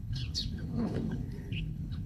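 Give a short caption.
Grey francolins giving soft, short chirping calls, scattered irregularly, over a low steady background rumble.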